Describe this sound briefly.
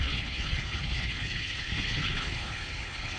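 Triumph Tiger 900's three-cylinder engine running on the move, with heavy wind rush on the microphone. Its whine drifts slowly lower and the overall sound eases off, as the bike slows.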